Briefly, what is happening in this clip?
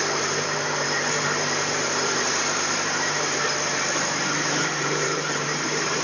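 FİMAK spice crushing machine running steadily under load, a constant motor hum over the dense rushing noise of the grinding, with ground spice pouring out of its chute.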